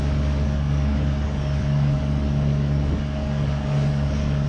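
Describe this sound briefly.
Bass boat's outboard motor running steadily at speed, with a constant low drone and hull and water noise.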